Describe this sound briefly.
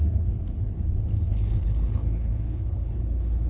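Steady low rumble of a moving car, heard from inside the cabin: engine and road noise while driving.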